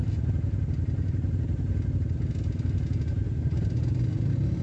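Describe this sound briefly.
Off-road vehicle engine running steadily.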